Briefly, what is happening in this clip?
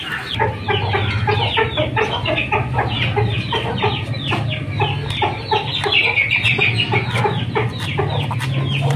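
Chickens clucking steadily in the background.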